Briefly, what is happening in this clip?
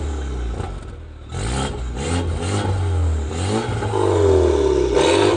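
BMW 520i's two-litre engine revved repeatedly through a straight-through stainless exhaust with no catalytic converter or resonator, the note climbing and dropping back with each blip, with sharp cracks at the peaks.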